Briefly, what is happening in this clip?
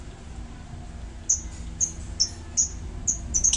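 A flock of lovebirds, blue masked and Fischer's, giving short shrill chirps in scattered bursts.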